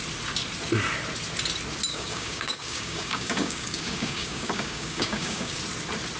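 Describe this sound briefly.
Scattered metallic clicks and clinks of hand tools on steel as a screwdriver levers the rear suspension arm and a bolt is worked into its hole under the car.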